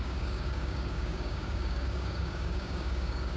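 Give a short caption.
A cricket chirping.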